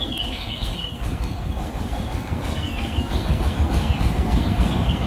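Canaries giving short, scattered chirps, several falling in pitch, over a low rumble that grows steadily louder.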